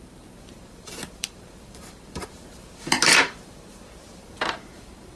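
Scissors trimming washi tape on a planner page: a few faint snips and clicks, with one louder, brief rustling snip just before three seconds in.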